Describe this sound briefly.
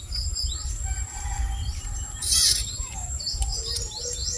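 Outdoor rural ambience: birds chirping on and off and chickens calling.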